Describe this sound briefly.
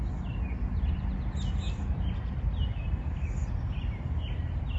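Wild birds chirping and trilling.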